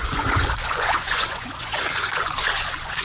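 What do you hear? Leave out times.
Pool water sloshing and splashing as a person sweeps both arms through it in breaststroke-style arm strokes.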